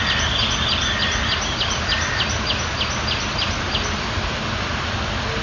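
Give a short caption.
Birds calling.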